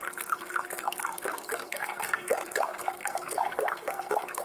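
Beef stock pouring in a thin stream from a carton into broth in a crock pot: a steady, bubbly trickle full of small rising plinks.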